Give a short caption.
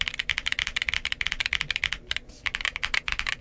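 Fast typing on a Jris80 mechanical keyboard with an aluminium plate, full foam dampening and PBT keycaps. The keystrokes come in quick runs broken by short pauses.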